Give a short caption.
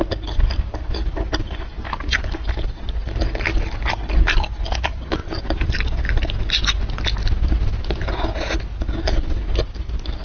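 Close-miked chewing and mouth sounds of a person eating a rice meal with her fingers.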